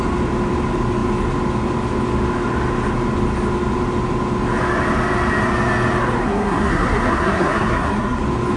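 Seaeye Falcon ROV's electric thrusters whining underwater over a steady hum, with the whine rising and gliding in pitch from about halfway through as the vehicle manoeuvres and turns.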